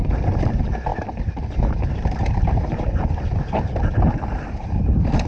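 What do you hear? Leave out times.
2018 Canyon Torque CF9 Pro mountain bike riding down a rough trail: tyres rumbling over dirt and rocks, and the bike clattering and knocking over bumps, with wind buffeting the chin-mounted GoPro's microphone.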